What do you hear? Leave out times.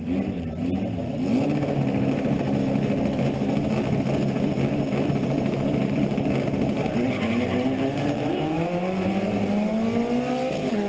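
Race car engines running loudly.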